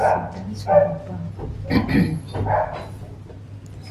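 A dog barking: four short barks spread across a few seconds.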